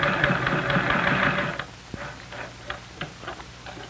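A sewing machine running in a short burst of stitching, tacking the end of a collar in place, that stops abruptly about two seconds in. Light clicks and taps follow.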